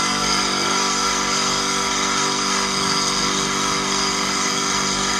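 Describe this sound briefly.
Refrigerator running.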